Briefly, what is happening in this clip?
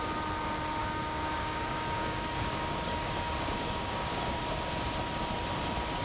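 Steady wind rush on a radio-controlled flying wing's onboard camera.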